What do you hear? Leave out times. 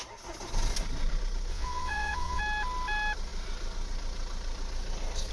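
Ford Focus mk2 engine restarted: a click, a short pause.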